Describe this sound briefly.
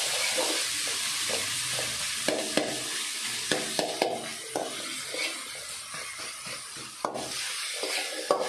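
Sliced onions and green chillies sizzling in hot oil in a metal kadai, stirred with a metal spatula that scrapes and knocks against the pan again and again.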